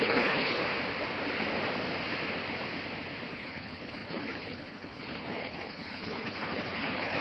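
Sea waves washing onto a pebble beach: a steady hiss that swells about half a second in and again near the end.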